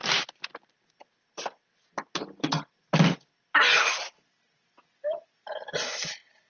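A child's short, scattered non-speech vocal sounds and breaths, with quiet gaps between them.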